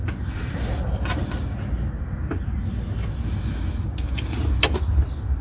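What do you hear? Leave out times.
A few scattered light knocks and clicks as the plywood bed platform and its wooden legs are handled, over a steady low rumble.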